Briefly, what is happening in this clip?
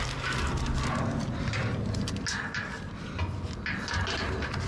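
Irregular clatter and knocks of junk and scrap being handled and rummaged through.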